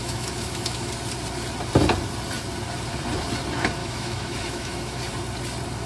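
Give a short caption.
Ground beef and vegetables sizzling in a nonstick frying pan while a wooden spatula stirs them, with a few knocks of the spatula on the pan.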